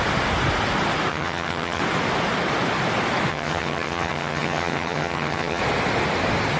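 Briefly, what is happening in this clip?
Steady, loud rush of fast-flowing water, a stream swollen by heavy rain.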